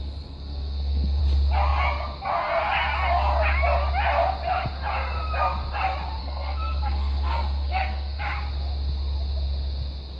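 Several beagles baying and yelping together off-camera, starting about one and a half seconds in and dying away shortly before the end, over a steady low rumble.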